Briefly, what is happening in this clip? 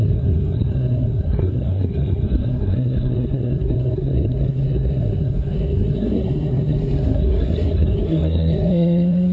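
Ford Sierra Cosworth's turbocharged four-cylinder engine heard from inside the cabin while lapping a race track.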